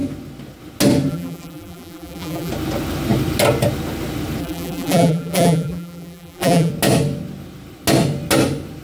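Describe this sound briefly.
Hammer striking the steel parts of a combine harvester header, metal on metal, during a finger-guard repair. The blows come in irregular runs of two to five with short pauses between them, and each one rings briefly.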